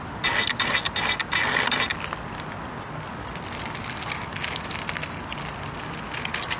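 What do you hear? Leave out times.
1/10-scale RC rock crawler with a Fusion Pro brushless motor.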